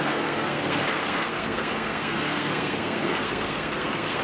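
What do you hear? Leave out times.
Tractor-PTO-driven Wood-Maxx WM-8H wood chipper running and chewing up branches fed into it, with the tractor engine pulling under load: a loud, dense, steady mechanical racket.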